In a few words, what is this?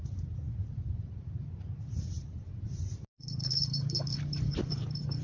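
insect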